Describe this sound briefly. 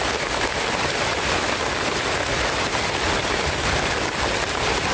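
Steady heavy rain, a dense, even patter of drops on leaves.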